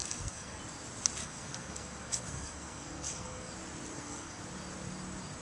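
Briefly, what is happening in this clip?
Crickets and other insects chirping in a steady high drone, with scattered sharp snaps and rustles from pumpkins being cut off their dry vines and picked up.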